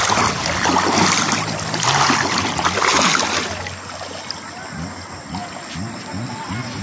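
River water splashing and trickling close to the microphone, dropping to a faint trickle about halfway through, with one sharp click near the end.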